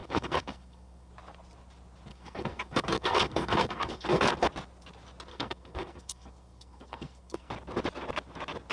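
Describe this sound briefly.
Thin sheet-aluminium fuselage side being handled and worked into place on its frame.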